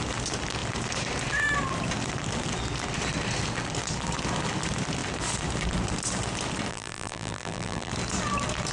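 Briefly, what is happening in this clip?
Calico cat giving short meows, about nine spread through, over a steady hiss of rain.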